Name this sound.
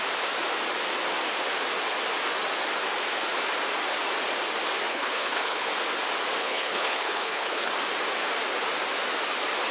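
hiss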